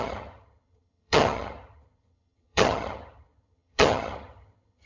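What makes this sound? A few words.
pistol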